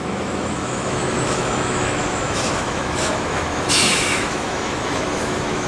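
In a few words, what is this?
background noise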